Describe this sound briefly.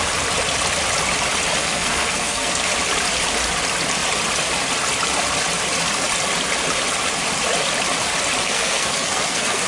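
Gentle forest stream flowing and trickling steadily, an even rush of water without pauses.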